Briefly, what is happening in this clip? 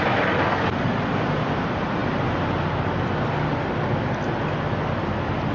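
Diesel semi-truck engines idling with a steady low hum, under wind noise.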